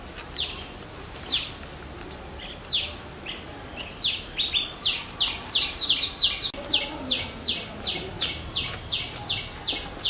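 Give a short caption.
A bird calling.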